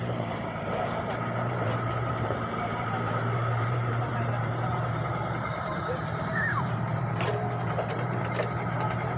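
Komatsu PC100 hydraulic crawler excavator's diesel engine running steadily while the machine works its boom and bucket, digging soil.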